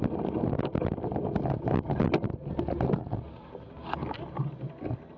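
Cyclocross bike clattering and rattling over rough sandy ground, with wind rumbling on the bike-mounted camera's microphone. The noise drops sharply about three seconds in, a few last knocks follow, and a low steady background remains.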